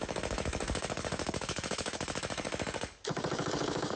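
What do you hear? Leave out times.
M249 SAW light machine guns firing 5.56 mm rounds in long, very rapid continuous bursts.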